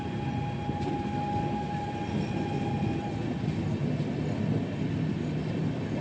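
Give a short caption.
A moving passenger train heard from on board: steady running noise with rail clatter from the wheels.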